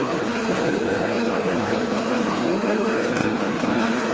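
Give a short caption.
Deutsche Bundesbahn diesel locomotive engine running under load as it hauls a train of coaches through the station.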